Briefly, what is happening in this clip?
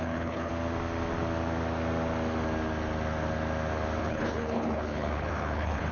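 Paramotor engine and propeller running in flight.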